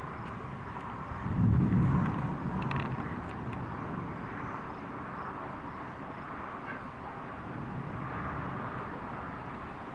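Steady hiss of heavy rain from a thunderstorm. About a second in, a low rumble swells up and dies away over a second or two.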